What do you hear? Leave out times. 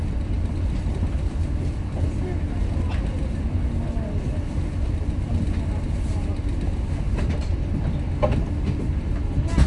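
The ferry's engines running at idle alongside the pier, a steady low rumble, with faint passenger voices now and then.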